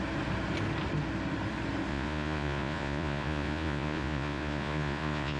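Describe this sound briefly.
Cat 308 mini excavator's diesel engine running steadily under work, a steady pitched hum over the engine noise.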